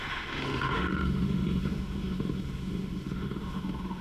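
Jaguar giving one long, low, rasping growl that starts about half a second in and fades near the end.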